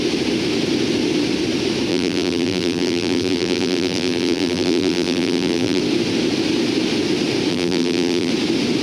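Steady, loud drone of a Lockheed C-130T Hercules's four Allison T56 turboprop engines, heard from inside the cargo hold.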